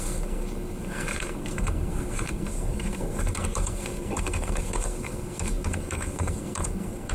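Typing on a computer keyboard: faint, irregular key clicks, coming thickest in the second half.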